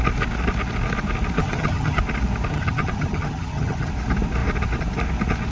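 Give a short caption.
Steady low background rumble with many faint ticks through it.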